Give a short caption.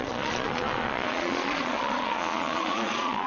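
Drift car's engine running hard, its pitch rising and falling as the throttle is worked, with tyres squealing through a drift.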